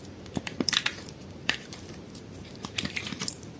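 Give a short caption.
Sticky slime being stretched, squeezed and scooped out of a plastic tray by hand, making wet sticky clicks and pops.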